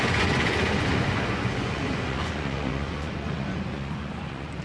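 Motor vehicle engine running with a steady low rumble, slowly getting quieter.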